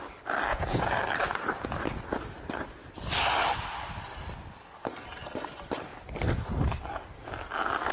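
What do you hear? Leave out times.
Hockey skate blades scraping and carving the ice during backward skating, a pivot and push-off.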